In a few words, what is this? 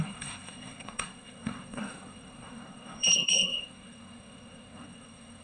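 helmet beeper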